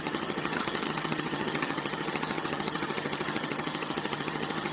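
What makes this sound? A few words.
model engine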